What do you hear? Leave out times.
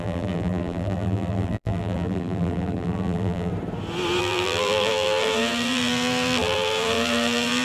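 A low rumble.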